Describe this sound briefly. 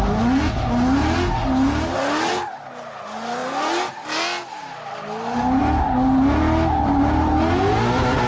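Drift car engine revving hard, the revs sweeping up and falling back again and again, with tyres skidding and squealing.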